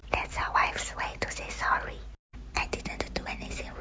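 A person whispering, the words indistinct, broken by a brief gap of silence a little past the middle.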